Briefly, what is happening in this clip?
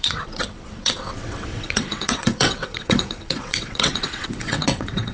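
Metal spoon clinking and scraping against a ceramic bowl and the rim of a glass jar as chunks of spiced cucumber pickle are spooned into the jar.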